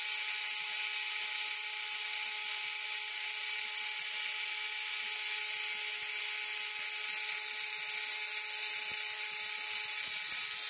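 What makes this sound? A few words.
power tool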